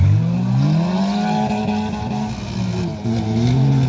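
Several stock-car engines revving hard together through a dirt corner, their pitches rising and falling against one another.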